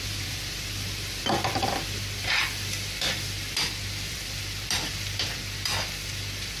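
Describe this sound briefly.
Food sizzling steadily in a frying pan.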